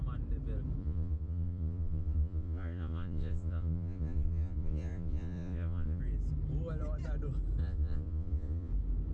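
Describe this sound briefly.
Steady low rumble of a car's engine and tyres heard from inside the cabin while driving at road speed, with voices talking over it on and off.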